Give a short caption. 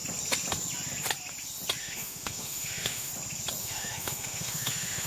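Insects trilling steadily at one high pitch, with scattered short clicks, knocks and rustling over it.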